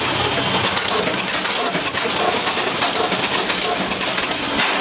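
Food packaging machinery running: a steady mechanical din full of rapid, irregular clicks and clatter.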